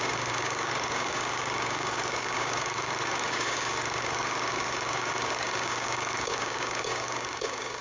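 Intro of a rock backing track: a steady buzzing hum with hiss. Near the end come four evenly spaced clicks about half a second apart, like a count-in, and the band comes in loud just after.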